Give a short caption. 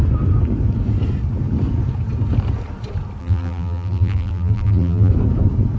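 Steady low rumble of a ship's engine running, with a few sharp knocks and clatter on top.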